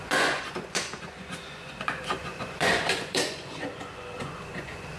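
Plastic pull-handle trim panel on a Chevy Silverado door being pried off with a flat-blade screwdriver: a series of sharp plastic clicks and knocks, about six or seven scattered over several seconds.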